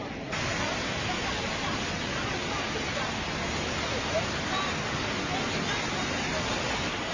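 Steady hiss of rain falling, which comes in abruptly just under half a second in and holds level.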